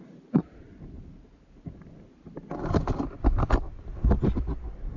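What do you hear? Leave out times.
A person crawling through a tight rock crawlway: clothing and gloves scraping and shuffling over rock and gritty dirt, with many small knocks and low rumbling handling noise.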